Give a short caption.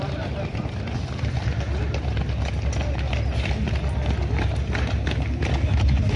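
Outdoor street sound of runners passing on asphalt: scattered footfalls and unclear voices over a low rumble.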